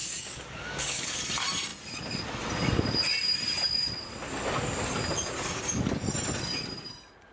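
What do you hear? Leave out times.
Railroad cars rolling past close by, their steel wheels squealing and clattering over the rail joints.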